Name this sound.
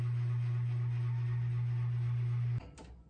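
gas stove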